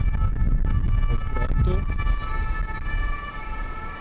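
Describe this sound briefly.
Emergency-vehicle siren holding steady tones throughout, under heavy wind rumble on the microphone.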